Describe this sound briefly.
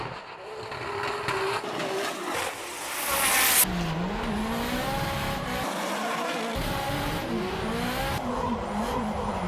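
Drift cars sliding under power: engines at high revs rising and falling in pitch as the throttle is worked, over loud tyre squeal. There are several passes, with abrupt cuts between them.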